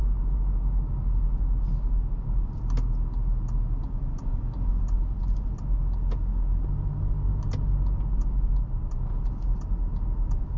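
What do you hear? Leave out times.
A 2021 Toyota Fortuner 2.7 petrol SUV being driven, heard from the driver's seat: its naturally aspirated four-cylinder engine and tyres make a steady low rumble.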